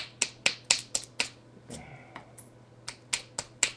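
Quick, light clicks of a knapping tool tapping the edge of a flint biface, about four a second, working the edge to isolate a striking platform. The tapping pauses in the middle and starts again near the end.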